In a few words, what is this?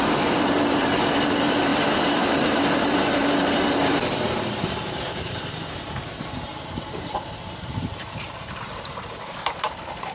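angle grinder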